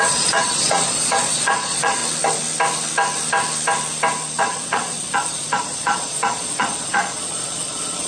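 Evenly spaced metallic strikes, a little under three a second, each with a short ring, as a tool hammers on the steel hull of an Abbott self-propelled gun; they stop about seven seconds in, over a steady hiss that cuts off just before the end.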